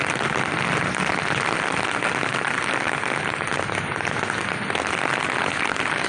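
Heavy rain falling steadily: a dense, even patter of many drops on wet pavement.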